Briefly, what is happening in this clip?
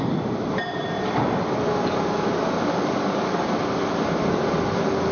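Hydraulic breaker on an excavator boom hammering a brick wall: rapid, evenly spaced blows in two long runs.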